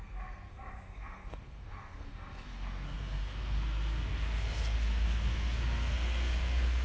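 Steady outdoor background noise: a low rumble throughout, with a hiss that grows louder about three seconds in.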